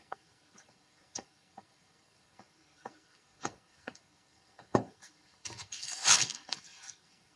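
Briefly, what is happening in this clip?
Light taps, clicks and rubbing as model railroad engine house wall pieces are handled and fitted together on a workbench.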